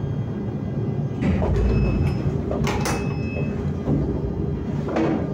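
A few faint knocks and scrapes, about one and a half, two and a half and five seconds in, from someone climbing about on top of a lift car in its shaft, among the car-top fittings.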